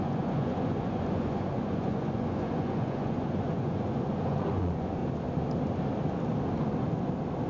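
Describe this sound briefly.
Steady low rumble of a car's tyres and engine at highway speed, heard from inside the cabin.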